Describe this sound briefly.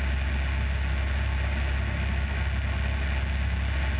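Light propeller aircraft's engine and propeller droning steadily in cruise flight.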